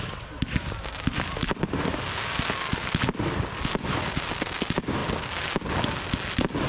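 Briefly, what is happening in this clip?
Fireworks display.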